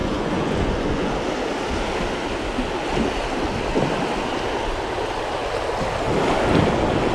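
Small surf waves breaking and washing up a sandy beach in a steady wash.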